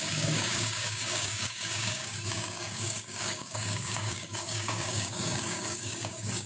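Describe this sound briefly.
Choy sum stir-frying in hot oil in a wok: a loud, steady sizzle, with frequent short taps and scrapes of a utensil against the pan.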